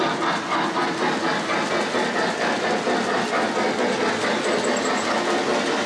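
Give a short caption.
O-gauge three-rail model freight cars rolling along the track: a steady rumble with fast clicking of metal wheels on the rails.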